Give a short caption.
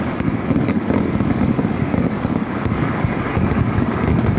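Massed ground-fired firecrackers of a Kerala temple-festival vedikettu going off in one dense, unbroken barrage. The bangs run together into a continuous loud crackling rattle.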